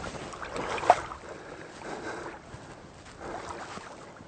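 River water splashing and sloshing around a landing net held in the current, with one sharp splash or knock about a second in.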